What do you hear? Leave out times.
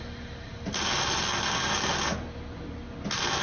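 Arc welding a steel bunker leg.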